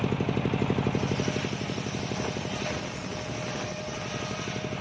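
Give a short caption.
Homemade engine-driven table saw with a large toothed circular blade running steadily while ripping coconut wood planks.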